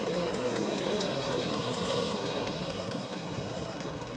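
Small vintage scooter's engine running as it rides off, loudest a second or two in and then easing off slightly.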